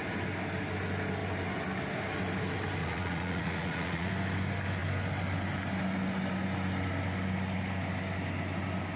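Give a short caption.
Kubota DC-70 Plus rice combine harvester running while it cuts and threshes, its diesel engine and threshing works making a steady, loud drone with a low hum.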